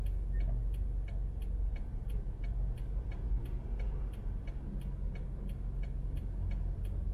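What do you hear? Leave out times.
Car turn-signal indicator ticking steadily inside the cabin while the car waits to pull out, over a low rumble of engine and traffic.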